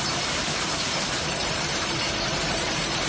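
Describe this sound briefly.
Automatic plastic-cutlery and napkin flow-wrap packing machine running: a steady, dense mechanical clatter.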